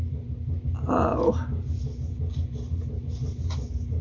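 A dog makes one short, rough vocal sound about a second in, over a steady low hum.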